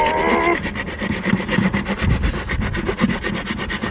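A kitchen knife sawing back and forth through the hard shell of a large cooked lobster, a fast rasping scrape of steel on shell. A brief rising squeal sounds near the start.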